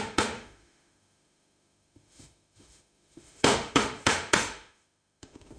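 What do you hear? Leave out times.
Sharp knocks and clinks of espresso-making gear: a metal portafilter and tamper being handled, set down and tapped on a wooden board. The knocks come in short groups.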